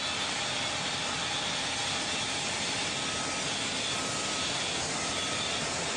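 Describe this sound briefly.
Heavy earthmoving machine running, a loud steady rushing drone.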